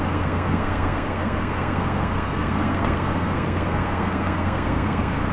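Steady low electrical hum and hiss from an open microphone beside a computer, with a few faint paired clicks from a computer mouse.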